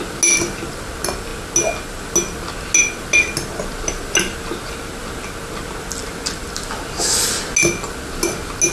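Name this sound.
spoon and bowl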